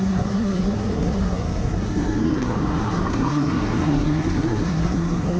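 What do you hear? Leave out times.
Rotax 125 Junior Max Evo kart's single-cylinder two-stroke engine at racing pace, its pitch climbing and dropping again and again as it accelerates and lifts through a run of corners, over a constant rush of noise.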